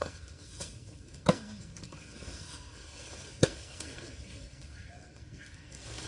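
A few sharp taps and knocks, the loudest a single sharp knock about three and a half seconds in, with a brief falling vocal sound about a second in.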